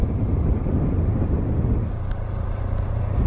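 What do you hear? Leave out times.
Honda CB500X parallel-twin motorcycle riding at low speed: a steady engine rumble mixed with wind buffeting the rider's microphone.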